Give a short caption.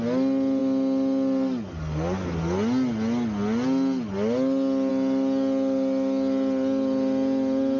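Polaris Khaos 9R snowmobile's two-stroke engine revving up and down in quick throttle blips.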